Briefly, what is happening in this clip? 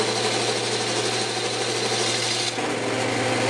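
Wood lathe running, its electric motor giving a steady hum while a hand-held turning tool cuts the spinning blank, a poor wood that flakes off in chunks.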